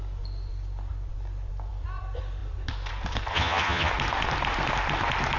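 A racket strikes the shuttlecock right at the start. About three seconds in, the arena crowd breaks into applause, with many sharp individual claps.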